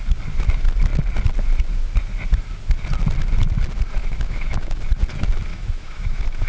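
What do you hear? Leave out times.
Mountain bike rattling and jolting over a rough, rocky dirt trail, with constant irregular knocks and clatter from the frame and parts. A heavy low rumble of wind buffets the camera microphone.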